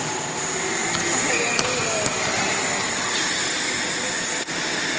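Steady rushing background noise of a large sports hall, with a few light sharp knocks and faint distant voices.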